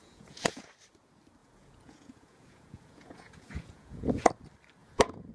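Sharp cracks of a golf ball being struck hard on a paving slab in an attempt to split it open: one hit about half a second in, then a short clatter and three more hits close together near the end.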